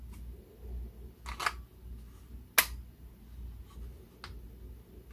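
Plastic clicks from a blade holder clamp as a CB09 blade holder is fitted into it. A short cluster of clicks comes about a second in, one sharp snap about two and a half seconds in, then a couple of faint ticks, over a low hum.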